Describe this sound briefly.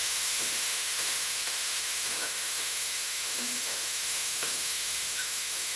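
Chopped tomatoes going into hot oil with frying shallots and garlic.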